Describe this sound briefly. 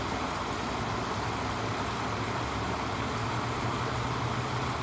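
A small spring-fed stream pours out from under a rock ledge and falls into a shallow pool, making a steady, unbroken splashing.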